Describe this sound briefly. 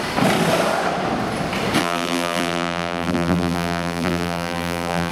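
Pneumatic wheel guns going off in several loud bursts during racing-car tyre-change practice, over general pit-lane noise.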